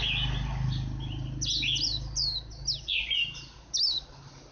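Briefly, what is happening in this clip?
Caged white-eye singing: long runs of rapid, high, quickly falling twittering notes, with short pauses between phrases.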